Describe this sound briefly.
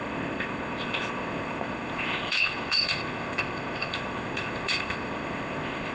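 Ceramic soup spoon clinking against a glass bowl while stirring and scooping soup.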